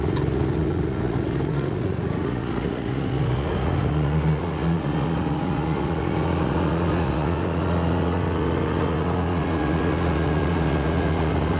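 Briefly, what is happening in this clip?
Engine of an open off-road 4x4 running under load while driving over beach sand. Its pitch steps up and down several times as the throttle and gears change.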